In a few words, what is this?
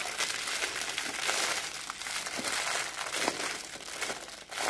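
plastic bag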